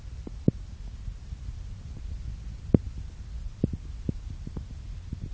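Low rumble on a hand-held cell phone's microphone, with scattered soft thumps and one sharper knock about three seconds in.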